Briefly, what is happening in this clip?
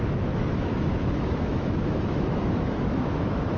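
Steady wind buffeting the microphone, a low rumbling rush, with the wash of breaking surf under it.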